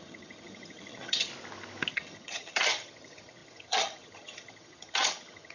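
Snail shells clicking sharply against each other and against a ceramic bowl as live snails are handled and set down one at a time, about half a dozen irregular clicks.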